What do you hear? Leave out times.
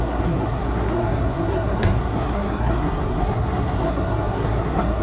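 Cats meowing.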